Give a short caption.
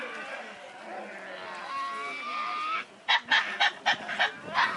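Tasmanian devils growling and screeching in wavering, rising and falling calls as they squabble, a sign of agitation that may be over territory or over someone coming close to their den.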